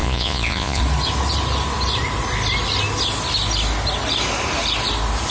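Small birds chirping repeatedly, faint, over a low rumble.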